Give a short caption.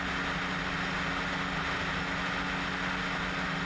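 A single-engine Cessna's piston engine and propeller in steady cruise flight: an even, unchanging drone with a constant low hum over a rushing noise.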